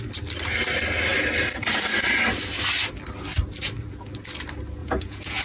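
Worn gear and clutch from a Makita HR2450 rotary hammer's gearbox, worked against each other by hand. A scraping rattle runs for a couple of seconds, then scattered metallic clicks follow, as the parts slip on their worn engagement faces.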